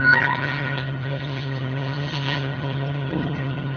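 A steady low electrical or mechanical hum, with a short soft chirp from a caged Alexandrine parakeet about a third of a second in.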